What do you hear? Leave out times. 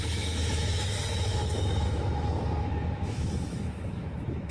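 Freight train rolling past close by, steel wheels running on the rails over a low diesel locomotive rumble.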